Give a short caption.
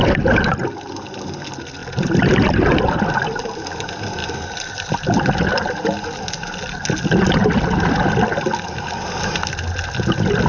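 Scuba diver breathing through a regulator underwater.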